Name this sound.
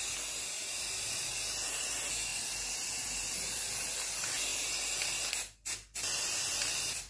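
spray can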